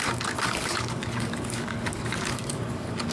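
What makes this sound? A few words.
wiper blade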